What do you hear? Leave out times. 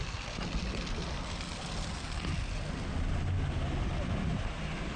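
Steady low outdoor rumble, with a handful of short knocks and clicks.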